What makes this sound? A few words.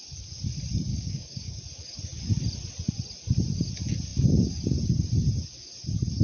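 wind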